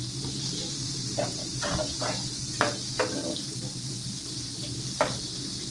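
Cashews sizzling steadily as they deep-fry in hot oil in a kadai. A metal slotted spoon knocks and scrapes against the pan about six times as they are stirred.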